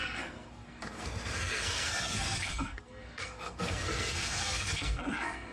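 Flat bastard file drawn along the edge of a steel Windsor sprocket-nose chainsaw bar clamped in a vise, in a few long strokes of about two seconds each, dressing off a burr along the rail.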